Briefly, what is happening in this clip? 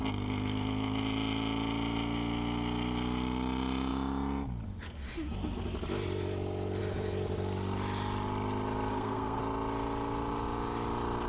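Classic racing sidecar outfit's engine running hard.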